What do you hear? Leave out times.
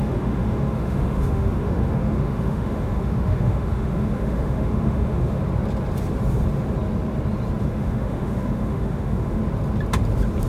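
A car driving along a city street: steady low rumble of engine and tyres on the road, with a few brief swells in loudness.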